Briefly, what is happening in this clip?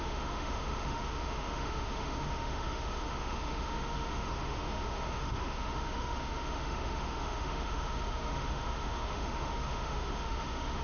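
Car engine idling steadily with a new starter fitted, left running to recharge its battery.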